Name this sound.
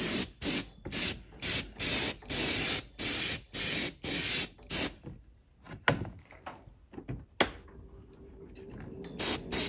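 airbrush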